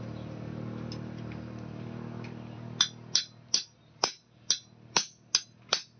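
Motorcycle steering-stem bearing race being driven off with a steel punch: about ten sharp metal-on-metal strikes, roughly two a second, beginning about two and a half seconds in after a steady low hum fades.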